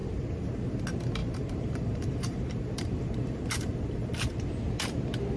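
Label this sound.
hand tools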